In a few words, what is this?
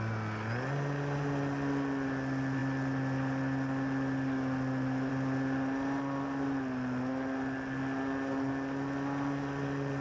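RC plane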